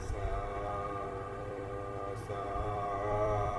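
A man singing long held notes of the Indian sargam, sa-re-ga syllables, slowly moving from note to note, with a steady low electrical hum underneath.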